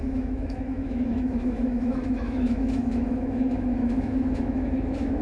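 Kelana Jaya Line LRT train running through a tunnel, heard from inside the front car: a steady low rumble with a strong, even hum, and scattered sharp clicks.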